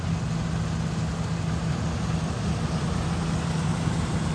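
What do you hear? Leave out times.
John Deere 9660 STS combine running steadily under load as it cuts soybeans close by: a loud diesel engine drone with machinery whine.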